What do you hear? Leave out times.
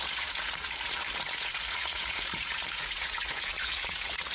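Mullet frying in hot oil, a steady sizzle.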